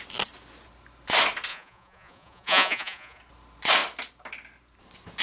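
Revolver-style BB air pistol firing four shots, each a sharp pop, roughly a second and a half apart.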